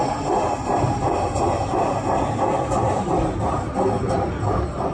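Sound-fitted O gauge model of a GWR 4500 class Small Prairie tank locomotive, its onboard speaker playing steam exhaust chuffs at a steady rhythm of about three to four beats a second as it runs.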